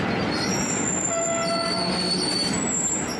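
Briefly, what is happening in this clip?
A freight train's hopper wagons rolling past close by, a steady rumble and clatter of wheels on rail.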